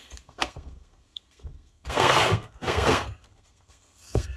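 Handling noise on a workbench: a few light knocks, then two loud, rough rubbing scrapes about two and three seconds in, and a sharp knock near the end.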